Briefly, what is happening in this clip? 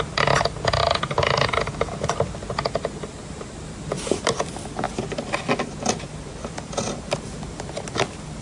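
Mechanical rotary encoder turned back and forth by hand, faintly clicking through its detents in quick runs, with fingers rubbing on the metal shaft.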